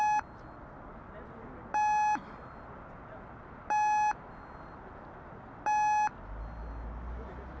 København, Denmark - Red light
Near a big road, a red light indicates to pedestrians they can cross. It's a typical sound of Copenhagen.
14 April 2019, 19:00